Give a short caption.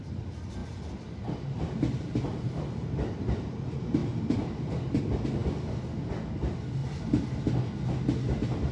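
Shinano Railway SR1 series 100 six-car electric train rolling slowly past along the platform: a steady rumble with irregular clacks from the wheels over rail joints and points.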